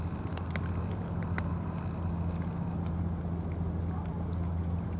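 Cats eating wet food from plastic trays: faint scattered clicks of chewing and lapping over a steady low hum.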